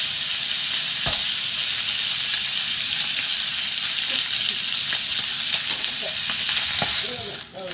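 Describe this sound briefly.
Sirloin steak sizzling in hot fat in a small metal camping pot while it is turned with tongs.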